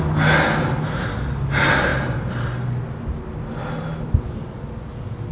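A man breathing hard through his mouth: about four heavy breaths a second or so apart, the first two loudest, the rest growing fainter.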